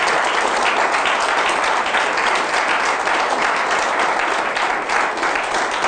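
Audience applauding, a dense, steady patter of many people clapping.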